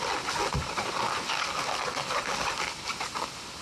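Latex modelling balloon squeaking and rubbing in the hands as it is squeezed and twisted into a bubble, with one sharp knock just under a second in.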